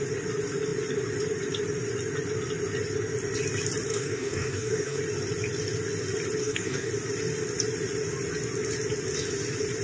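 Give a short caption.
Batter-coated eggplant slices deep-frying in hot oil in a kadhai: a steady sizzle and bubbling with a few small pops.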